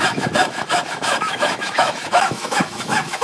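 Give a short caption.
Electric scroll saw cutting a curve through a pine board: a fast, even rattle of blade strokes over a steady motor tone.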